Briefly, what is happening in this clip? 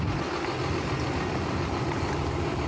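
Horse hooves clip-clopping at a walk.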